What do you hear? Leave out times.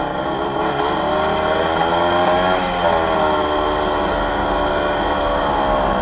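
WSK 125 motorcycle's two-stroke single-cylinder engine running under way, revving up and down as the throttle opens and closes, with a few short drops in revs along the way.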